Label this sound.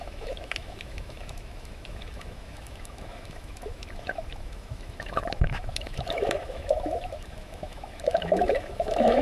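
water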